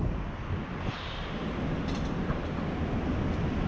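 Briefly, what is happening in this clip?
City street traffic at an intersection: a steady wash of car and engine noise from passing and waiting vehicles.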